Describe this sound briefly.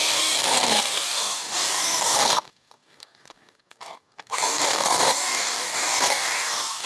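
STIHL GTA 26 battery-powered mini chainsaw cutting thin branches in repeated short bursts.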